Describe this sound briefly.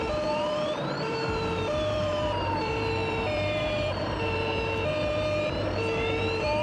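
Two sirens sound together from the model fire trucks' sound modules.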